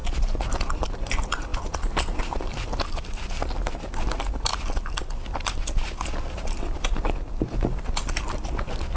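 Close-miked mouth sounds of chewing soft gummy jelly candy: a dense, irregular run of wet clicks and smacks.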